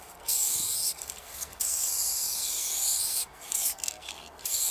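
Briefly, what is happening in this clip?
Aerosol spray paint can fitted with a wide fat-cap nozzle, spraying in long hissing strokes broken by many short pauses as the nozzle is released and pressed again.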